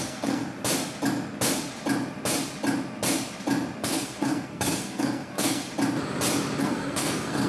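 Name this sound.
oil pump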